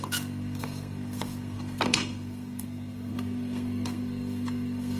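A knife cutting a peeled potato on a plastic cutting board: a series of short, sharp knocks, the loudest cluster about two seconds in. A steady low hum runs underneath.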